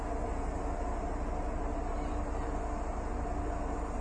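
Steady low drone of a large ship's machinery heard from its deck, a deep rumble with several even humming tones that do not change.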